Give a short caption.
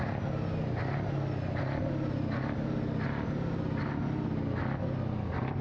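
Large truck's diesel engine running steadily at idle.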